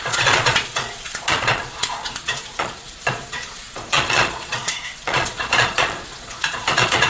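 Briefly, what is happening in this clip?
Butter sizzling hard in a frying pan around isaki (threeline grunt) fillets, corn and bacon.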